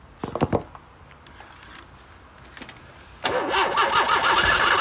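A few short clicks, then about three and a half seconds in the Datsun truck's starter begins cranking its engine with a steady rhythmic turning-over. It is the first start attempt since last winter, and the engine has not caught yet.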